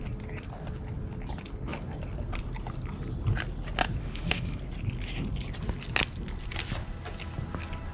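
Lycan Shepherd puppy chewing and biting a whole raw fish, with irregular wet crunches and clicks of its teeth.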